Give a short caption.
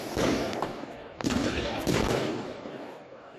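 Fireworks going off in a steady barrage.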